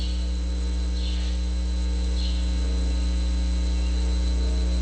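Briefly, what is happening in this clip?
A loud, steady low electrical mains hum.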